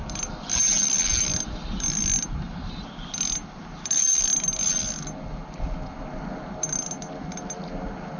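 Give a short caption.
Spinning reel being cranked in short, irregular spurts, a high whirring wind of the line, as a small metal jig is lifted and dropped for horse mackerel.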